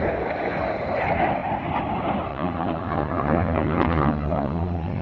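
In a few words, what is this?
jet engine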